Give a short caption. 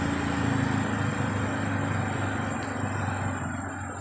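A motor vehicle passing by.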